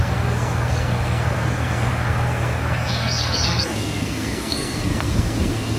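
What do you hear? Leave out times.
Outdoor ambience at a flooded road: a steady low engine hum under a broad rushing noise, with birds chirping now and then.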